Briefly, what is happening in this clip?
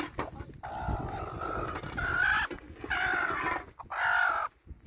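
Chicken calling.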